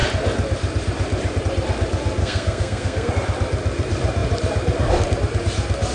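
An engine idling with a fast, even low throb.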